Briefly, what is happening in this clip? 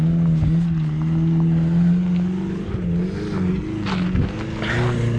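An off-road truck's engine revving hard on a steep dirt-trail hill climb, its pitch rising and falling as the throttle is worked.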